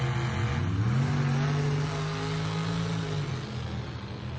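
Pickup truck engines revving as the trucks accelerate away. The engine note climbs about half a second in, holds, then drops and fades as they pull away.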